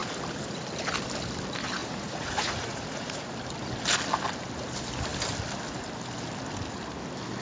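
Steady rush of flowing river water, with a few light clicks as a cast net is handled and dragged over the pebbles.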